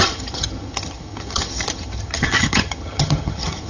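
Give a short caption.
Light handling noises of trading cards and plastic card holders: scattered small clicks, taps and scratches.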